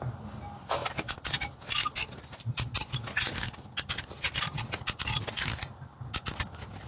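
Torque wrench with a ratchet head tightening the crankcase-half nuts of a 40 hp VW air-cooled engine to 15 foot-pounds: irregular clusters of sharp metallic ratchet clicks, with the socket clinking on the nuts as it moves from one nut to the next.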